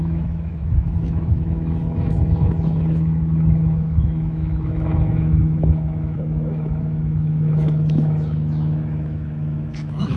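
A motor running steadily at one unchanging pitch, with a few faint knocks and scuffs over it.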